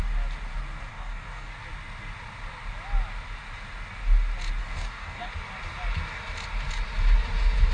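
Outdoor ambience: wind gusting on the microphone in low rumbles, over faint steady traffic noise from a nearby road.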